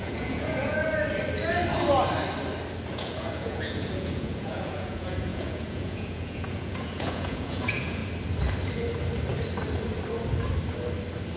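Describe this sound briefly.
Badminton rally: racket strings striking a shuttlecock with sharp cracks at irregular intervals, echoing in a large hall, with voices around the court.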